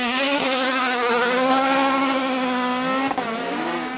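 Sports-prototype hillclimb race car's engine held at steady high revs on the start line, the note wavering slightly. A little after three seconds the sound breaks off, and then a rising engine note follows as the car accelerates away up the road.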